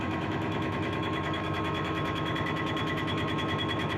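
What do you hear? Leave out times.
Mazak CNC lathe turning a crankshaft: the spinning workpiece and cutting tool give a steady machine sound with a high whine.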